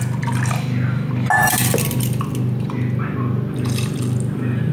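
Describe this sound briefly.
A spoon clinking and scraping against a steel mixer jar and a glass dish as ground coconut paste is scraped out and stirred into cooked vegetables. An irregular run of sharp clinks.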